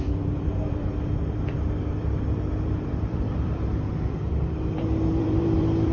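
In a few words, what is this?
machine hum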